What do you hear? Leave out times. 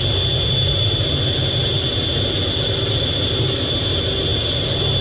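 Twin jet engines of an F/A-18 heard from inside the cockpit, running steadily: a low rumble and hiss with a constant high whine over it.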